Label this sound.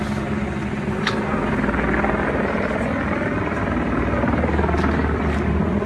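engine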